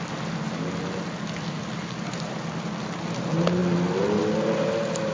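A car engine at a distance, accelerating: its pitch climbs and it grows louder from a little under three and a half seconds in. Under it is a steady hiss of rain, with a few sharp ticks.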